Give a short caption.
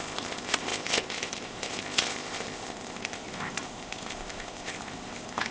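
Plastic food packet crinkling and rustling as it is wrestled and torn open by hand, with irregular sharp crackles.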